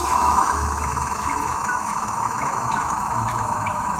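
Liquid pouring steadily from a thin plastic tube into a nonstick frying pan, driven by a small pump, with light splashing and little drip ticks.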